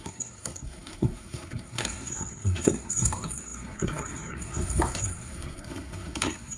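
Two cats scuffling on a carpeted cat tree: irregular soft thumps and scratching as they paw at each other and one climbs a sisal post.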